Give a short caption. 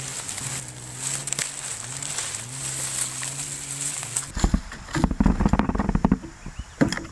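Dry bamboo leaves and twigs crackling and rustling underfoot and against the body as someone pushes into a dry bamboo thicket.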